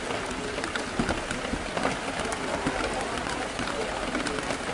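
Steady rain on a café window with a low background murmur of voices, dotted with small clicks.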